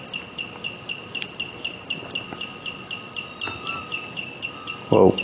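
Brushless motors of an Alexmos SBGC 3-axis gimbal chirping faintly, about five short high chirps a second, as the auto PID tuning shakes the roll axis to test settings one at a time. A thin steady tone joins in for a couple of seconds past the middle.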